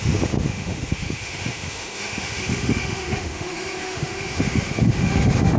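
DJI Mavic Mini drone's propellers humming at a steady pitch that wavers slightly as the drone holds position in gusty wind, with wind buffeting the microphone in low rumbling gusts, loudest near the end.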